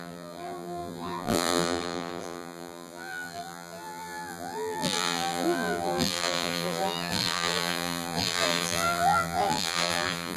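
Fireworks going off: one very sharp, loud crack about one and a half seconds in, then, from about four and a half seconds in, a run of sharp cracks about once a second as shots are launched and burst.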